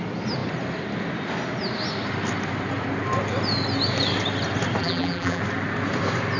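Small birds chirping in short, high, quick calls, most of them in a cluster about three and a half seconds in, over a steady low background hum.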